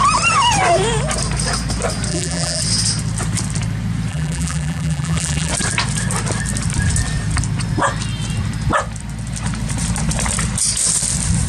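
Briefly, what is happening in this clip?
Two dogs, one a Hungarian vizsla, play-fighting.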